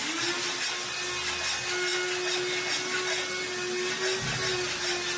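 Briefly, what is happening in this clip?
A power tool working wood.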